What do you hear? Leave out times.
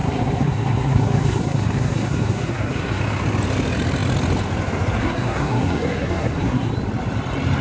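Diesel tractor engines running as a column of tractors drives past on the road, a steady low engine sound that swells slightly as the nearest tractors pass.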